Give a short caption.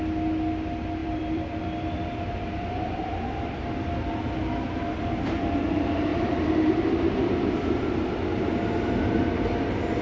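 Subway car interior running noise from a PMSM-driven Seoul Line 5 train: wheels on rail under a steady motor hum, with the traction inverter's whine rising in pitch as the train picks up speed.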